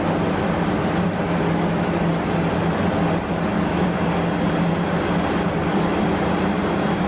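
Steady mechanical hum with a low drone, running without change.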